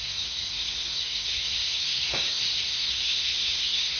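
Steady high-pitched chorus of forest insects, with a single short knock about two seconds in.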